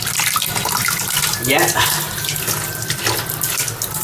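Water splashing and spattering as a jet from a small submerged 12 V brushless DC pump sprays across a basin and onto a tiled wall.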